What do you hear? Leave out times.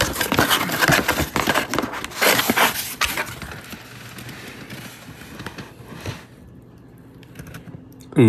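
Reinforced paper packing tape on a cardboard shipping box being cut and torn open, with cardboard scraping and rustling.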